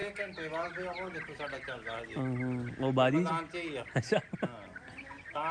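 A flock of backyard chickens clucking.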